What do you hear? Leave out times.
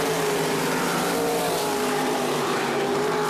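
A field of dirt-track race cars running laps, several engines at once. Their pitch rises and falls together as the cars go around, the sound swelling each time the pack comes past.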